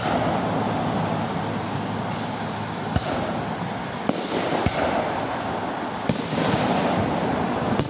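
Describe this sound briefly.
Aerial fireworks shells bursting overhead.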